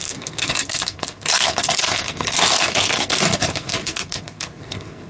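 A foil card-pack wrapper being torn open and crinkled by hand: a run of irregular rustles and crackles that stops about four and a half seconds in.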